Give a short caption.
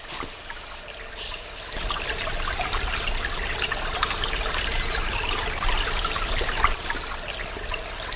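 A small stream trickling and splashing over rocks, with a low rumble underneath.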